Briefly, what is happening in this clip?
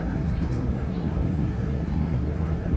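Steady low rumble of an electric passenger train in motion, heard from inside the carriage.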